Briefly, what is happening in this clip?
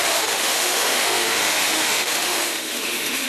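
A two-stroke engine on the 48-cylinder motorcycle running loudly and revving up and down, its pitch rising and falling repeatedly, during test runs of its auxiliary starter engine.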